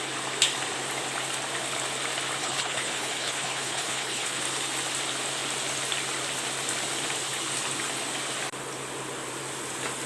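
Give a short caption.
Thattai (flat rice-flour discs) deep-frying in hot oil in an aluminium kadai: a steady sizzling and bubbling, broken by an odd click.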